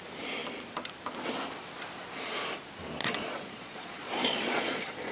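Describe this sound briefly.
Scattered sharp metallic clicks and light taps of a steel feeler gauge and hands working against the rocker arms and valve stems of an International Harvester four-cylinder tractor engine as the valve clearance is checked, with soft handling rustle in between.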